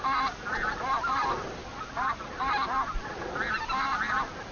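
A flock of wild geese calling: many short honks overlapping one another, faint and constant.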